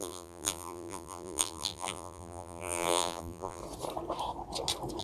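Close-miked chewing of fried snacks, with scattered sharp crunches and mouth clicks, and a short breathy rush about halfway through.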